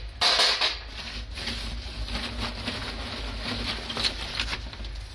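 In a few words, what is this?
charcoal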